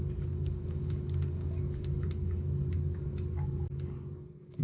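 Steady low electrical hum with scattered faint clicks, like keys being tapped. A little before the end the hum drops away and one short, loud, low thump sounds, followed by silence.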